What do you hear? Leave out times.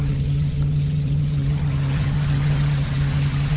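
Steady electrical mains hum, with its overtones, under a constant hiss; there is no other sound apart from a few faint clicks.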